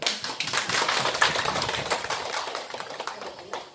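Audience applauding, many people clapping at once; the clapping dies away near the end.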